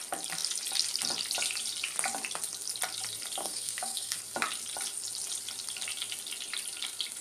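Green chillies sizzling and crackling in hot oil in a nonstick kadai as they are stirred with a wooden spatula, with irregular light knocks of the spatula against the pan.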